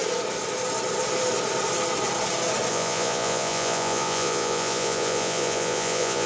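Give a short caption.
Prazi SD300 bench lathe running with its spindle at 1200 RPM: a steady machine hum and whine from the motor, two-belt drive and spindle.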